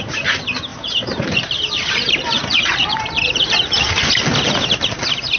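A flock of young broiler chickens peeping without pause, many short falling peeps overlapping.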